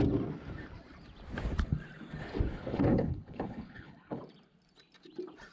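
Scattered knocks and clatter of a landing net's aluminum handle and frame against an aluminum fishing boat, the loudest knock about three seconds in.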